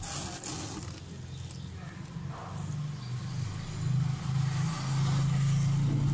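A low, engine-like motor hum that grows louder, loudest a little before the end, with some crackling at the start.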